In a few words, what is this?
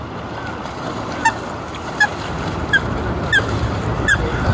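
wigeon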